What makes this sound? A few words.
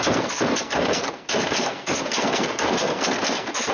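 typewriter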